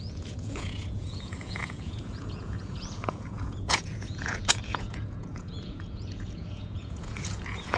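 Dry fallen leaves and grass rustling and crackling with sharp little clicks as cats step and are stroked on the leaf litter, over a steady low rumble. Birds chirp faintly.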